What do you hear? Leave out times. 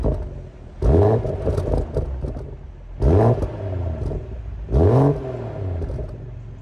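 BMW M240i's three-litre turbocharged straight-six, stock apart from an M Performance exhaust, free-revving at standstill.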